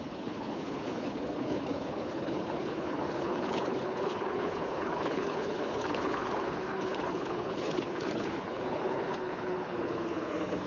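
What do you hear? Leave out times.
Kaabo Wolf King GT electric scooter riding along with its hub motors whining under a rush of wind and road noise.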